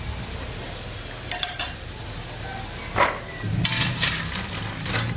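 Macaroni frying in hot oil in a wok, with a wire-mesh strainer clicking against the wok a few times. Near the end a batch of raw macaroni is tipped into the oil and the sizzling grows louder.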